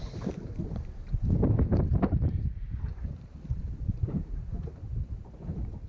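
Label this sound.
wind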